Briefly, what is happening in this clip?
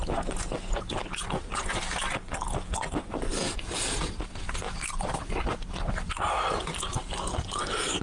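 Close-miked eating sounds: continuous wet chewing and crunching of fresh greens and shrimp in chili sauce, with many small clicks and a spoon clinking on the tray.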